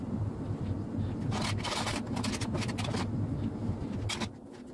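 Crayons and paper being handled on a table: a run of scratchy rustles and taps about one and a half seconds in and a single sharp click a little later, over a low background hum that drops away soon after the click.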